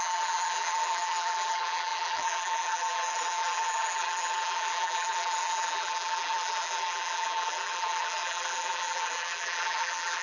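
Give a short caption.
A handheld power tool working wood, running steadily with a constant motor tone under a scratchy, abrasive noise.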